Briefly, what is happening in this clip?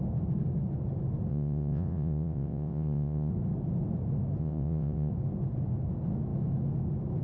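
Steady low roar inside the cabin of a Boeing 747-8 airliner in its climb: engine and airflow noise, unchanging throughout, with a couple of faint ticks.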